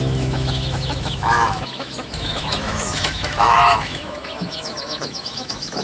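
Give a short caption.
Hens clucking in a chicken coop, quietly.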